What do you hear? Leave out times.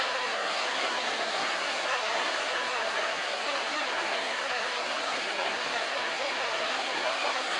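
Breaking surf on a sandy beach: a steady, even hiss of whitewater with no single crash standing out, growing slightly louder in the latter half.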